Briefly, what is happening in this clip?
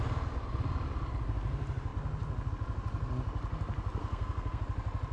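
Small-displacement motorcycle engine running while riding, a steady fast pulsing.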